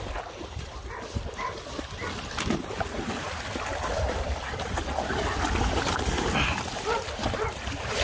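Dogs swimming and splashing in a pool, with a dog giving short vocal sounds now and then.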